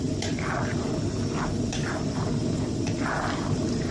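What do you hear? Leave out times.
Peanuts frying in hot oil in a pan while being stirred constantly: a steady sizzle with irregular clicks and scrapes of the stirring against the pan. The peanuts are close to done.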